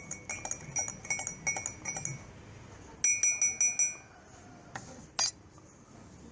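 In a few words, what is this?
metal ringing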